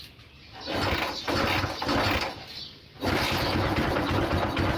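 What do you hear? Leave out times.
Kawasaki Barako motorcycle's single-cylinder four-stroke engine kick-started.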